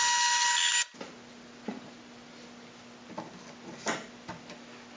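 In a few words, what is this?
shop vacuum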